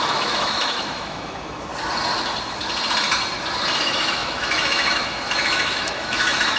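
A machine's rotary turntable being worked by hand on its threaded steel column to set its height: continuous metallic scraping and clicking of the mechanism, wavering in loudness.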